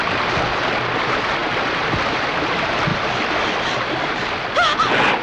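Steady rushing of a mountain stream. About five seconds in, a voice shouts out briefly, its pitch sliding up and down.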